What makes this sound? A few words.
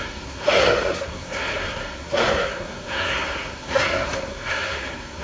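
breathing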